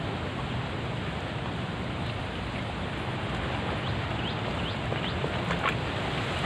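Steady hiss of running water at the river, even throughout, with a few faint clicks and short chirps about three and a half to five and a half seconds in.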